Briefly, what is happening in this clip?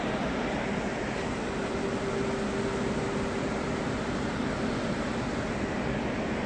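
Steady drone of ship's machinery, with a faint low hum in it, filling an empty steel cargo hold.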